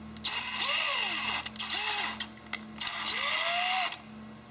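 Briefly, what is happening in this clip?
Cordless DeWalt drill with a small #57 bit run in four short trigger squeezes, its motor whine rising and falling in pitch each time, while it drills small holes. A low steady hum runs underneath.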